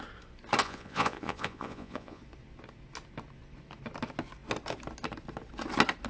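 Scattered sharp clicks and light rustles of a plastic toy advent deck and its cards being handled, bunched about half a second in and again near the end.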